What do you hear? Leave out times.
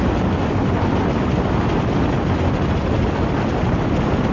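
Motorcycle riding at speed: a steady rush of wind over the camera microphone with the engine's low rumble underneath.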